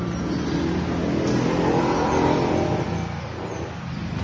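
A motor vehicle's engine that grows louder to a peak about two seconds in, then fades.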